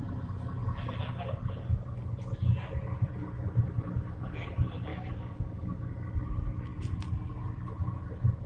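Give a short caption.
Truck driving simulator's engine sound: a steady low rumble with a few overtones that hold their pitch, with scattered light clicks and knocks.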